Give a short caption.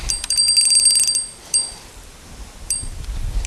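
Spinning reel's drag clicking in a fast run as a big catfish pulls line off.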